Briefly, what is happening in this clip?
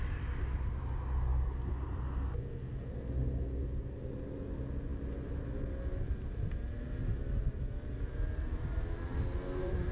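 Inokim OXO dual-motor electric scooter being ridden at speed: a steady low rumble of wind on the microphone and tyres on pavement.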